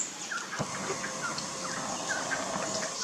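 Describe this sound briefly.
Forest birds calling.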